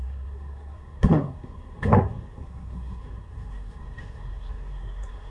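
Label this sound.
wooden panel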